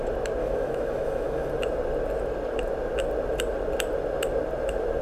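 Small plastic nail-glitter pots being handled, giving scattered light clicks about once or twice a second over a steady background hum.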